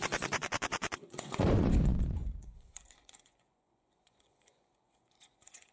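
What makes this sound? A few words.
toy train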